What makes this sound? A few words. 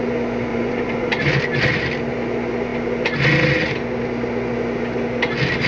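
sewing machine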